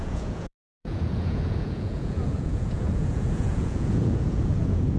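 Wind buffeting the microphone over ocean surf, a steady rushing noise heaviest in the low end, cut off briefly by a moment of silence about a second in.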